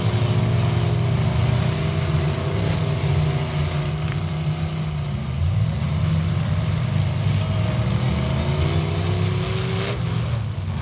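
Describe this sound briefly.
Several demolition derby cars' engines running hard together, their pitch rising and falling repeatedly as the drivers rev, reverse and ram.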